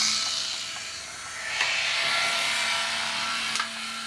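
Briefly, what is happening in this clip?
Tiny electric propeller motors of a 12 cm remote-control toy submarine whirring as it churns through bathtub water.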